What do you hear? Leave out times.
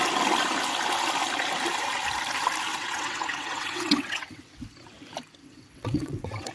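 1997 Crane Galaxy Elite toilet flushing.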